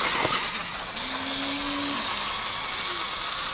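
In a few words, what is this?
cow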